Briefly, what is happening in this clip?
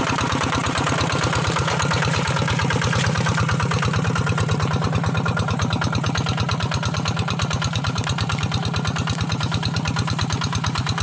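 Kubota RD 85 single-cylinder diesel engine of a two-wheel hand tractor running steadily under load with an even, rapid beat, pulling a moldboard plow through dry paddy soil.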